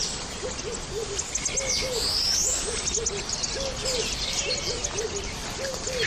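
Forest bird ambience: a low hooting call repeated over and over in quick pairs and short runs, with scattered higher chirps and a rising whistle about two and a half seconds in.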